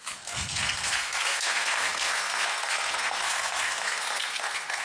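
Audience applauding, starting a moment in and holding steady.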